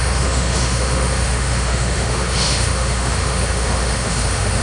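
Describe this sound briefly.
Excavator's diesel engine running at a steady speed, a deep even hum, with a few faint light clicks over it.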